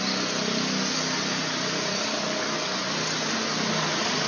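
Steady outdoor noise, an even hiss with a faint low hum underneath; no distinct events.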